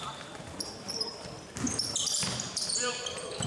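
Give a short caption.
Basketball being dribbled and bouncing on a hardwood court, with players' shouts ringing in a large sports hall.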